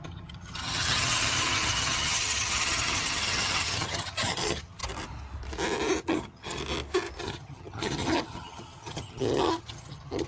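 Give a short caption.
Cordless drill drilling out a pop rivet that holds a Miata soft top's rain rail to the frame: a low spin-up.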